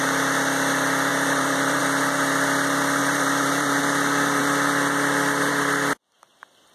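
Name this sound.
lawn mower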